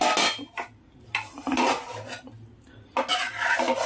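Close-miked eating sounds at a meal table: spoons and fingers clattering against plates and bowls in three short bouts, the last one joined by a sip from a glass of broth near the end.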